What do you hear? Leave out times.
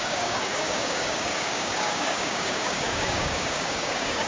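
Surf breaking on a sandy beach, a steady rush of waves, with faint voices talking nearby.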